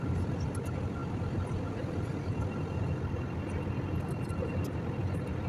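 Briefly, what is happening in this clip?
Steady low drone of a jet airliner's cabin in flight: engine and airflow noise, with a faint steady hum on top.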